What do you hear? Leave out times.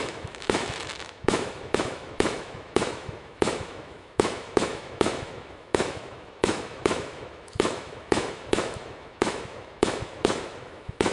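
A firework cake firing shot after shot from one spot.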